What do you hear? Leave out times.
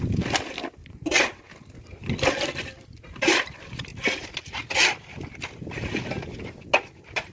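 Steel shovel scraping into a pile of broken concrete rubble and tipping it into a steel wheelbarrow, the chunks clattering and clanking against the metal tray.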